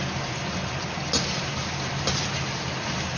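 Sliced onions, green chillies and curry leaves frying in hot oil in a steel kadai, a steady sizzle. A few sharp clicks of a metal slotted spatula against the pan as they are stirred.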